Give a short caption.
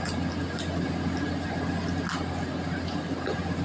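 Crunching bites of dry multani mitti (fuller's earth clay): scattered short, sharp crunchy clicks, about seven of them.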